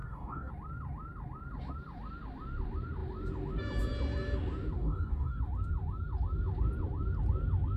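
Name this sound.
ambulance siren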